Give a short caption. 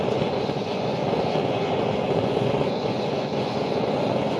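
Brass gas blowtorch burning with a steady rushing noise, its flame directed into an upturned clay pot to heat a steel knife blade until it glows.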